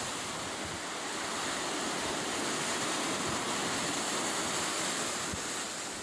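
Sea surf: a steady rush of breaking waves that swells to its loudest midway and eases off toward the end.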